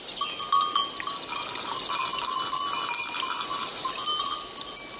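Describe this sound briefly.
Many small livestock bells tinkling and clanking, as from a flock of sheep or goats, growing steadily louder as in a flock drawing near.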